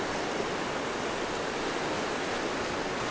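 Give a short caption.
Sea waves breaking and washing over a rocky shore, a steady rushing noise without let-up.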